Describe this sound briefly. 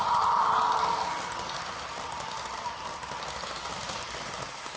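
HO-scale Fleischmann ICE model train running on its track.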